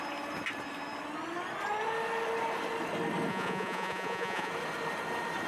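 A motor running with a steady hum that rises in pitch about one and a half seconds in, as it speeds up, then holds a steady note. A single sharp click sounds just under a second in.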